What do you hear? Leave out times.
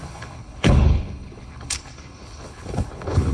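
Folding rear seatback of a Volkswagen Golf being swung up and latched into place.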